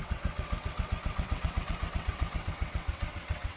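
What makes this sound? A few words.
motorcycle engine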